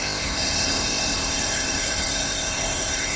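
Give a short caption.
Firewood processor running with a low hum.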